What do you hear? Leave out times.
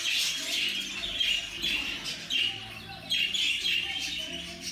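Budgerigars chattering: a continuous, dense warble of chirps and squawks, without a break.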